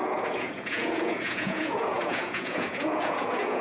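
Very young puppies whimpering in repeated short, high cooing cries, with a few light clicks among them.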